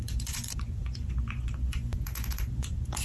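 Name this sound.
skincare bottle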